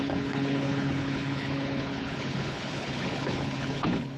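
Vehicle running with a steady engine hum under road and wind noise, with one short loud knock about three and a half seconds in.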